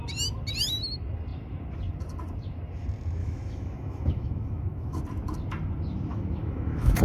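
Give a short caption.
Female finch calling, presented as a call to stir a male to breed.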